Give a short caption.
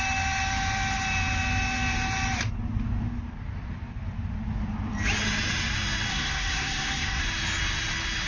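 Ridgid cordless drill spinning a small wire wheel brush against a brake caliper slider pin to scrub off rust. The motor whine rises, sags away briefly and spins back up to a steady speed.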